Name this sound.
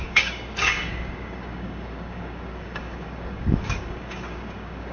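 metal pot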